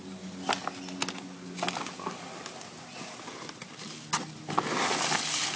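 Loose potting soil spilling and rustling out of a tipped-over grow bag, with scattered small knocks and scrapes, becoming a steadier rush of falling soil about five seconds in.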